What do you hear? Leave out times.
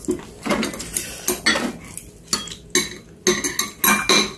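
Metal spoons, chopsticks and a ladle clinking and scraping against ceramic bowls and a stone-coated pan during a meal.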